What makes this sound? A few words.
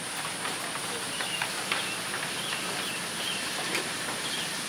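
ambient noise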